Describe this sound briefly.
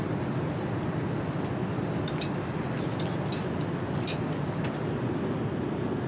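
Steady drone of an airliner cabin in flight, the engine and airflow noise heard from a passenger seat, with a few light clicks and taps over it.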